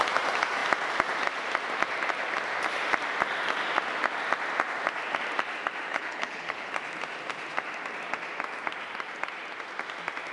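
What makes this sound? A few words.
applause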